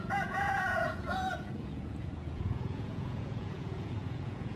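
A rooster crows once, starting about a third of a second in and lasting just over a second, with a short final note. A steady low rumble runs underneath.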